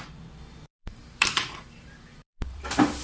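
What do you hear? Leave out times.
Household objects being handled and knocked about: a quick, irregular run of clicks and clatters over a low steady hum. The sound is cut off abruptly several times.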